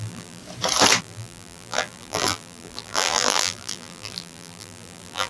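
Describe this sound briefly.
A lionhead–Dutch mix rabbit biting and chewing a whole cucumber: crisp, wet crunches in irregular bouts with short quiet pauses between.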